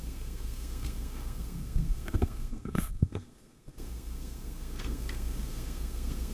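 Steady low hum of a meeting room picked up through its microphone system, with a few sharp knocks and clicks about one and a half to three seconds in; the sound then cuts out completely for about a second and the hum comes back.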